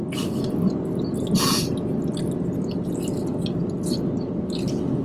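Close-up eating sounds: people chewing and slurping noodles, with small wet mouth smacks and clicks and one louder mouth noise a little under one and a half seconds in, over a steady low hum.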